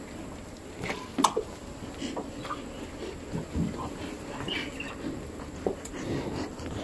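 Calves suckling and licking: faint, scattered wet smacking clicks and soft rustles, with a few slightly louder clicks.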